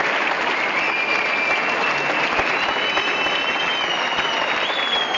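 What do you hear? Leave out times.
Theatre audience applauding steadily to call the band back for an encore, with long high whistles over the clapping.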